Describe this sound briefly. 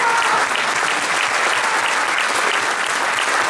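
Audience applauding steadily, with a few short shouts over the clapping.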